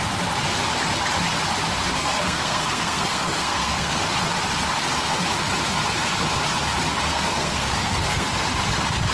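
Steady outdoor background hiss, even throughout, with no distinct events.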